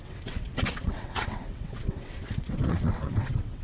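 Footsteps on the stone walkway of a town wall: irregular knocks and scuffs, with a low rumble underneath.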